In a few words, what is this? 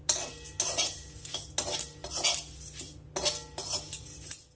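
spatula in wok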